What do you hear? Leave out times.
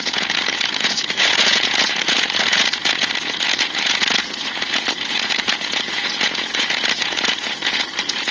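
Wind and road noise crackling on a bicycle-mounted action camera's microphone as the bike gets under way.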